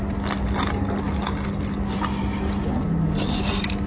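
Knife and fork scraping and sawing through crispy fried batter on a plate, with a few light clicks of cutlery, over a steady low hum.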